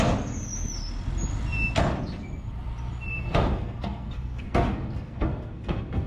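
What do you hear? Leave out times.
Mini bulldozer's engine running steadily.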